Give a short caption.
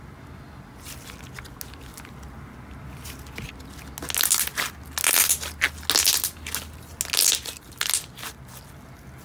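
Thick glossy clear slime mixed with cloud slime being stretched, folded and squeezed by hand, giving scattered sharp clicks and pops.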